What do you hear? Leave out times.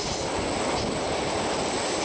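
Indian Railways express passenger train running at speed through a rock tunnel, heard close from the side of a coach: a steady, loud rumble and clatter of wheels on rails.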